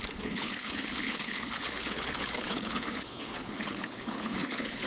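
An old office chair pushed along on its casters over rough pavement, rolling in a continuous rumble with many small clicks.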